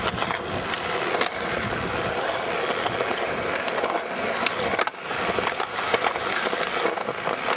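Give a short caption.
Skateboard wheels rolling over concrete, with frequent sharp clacks and knocks of the board.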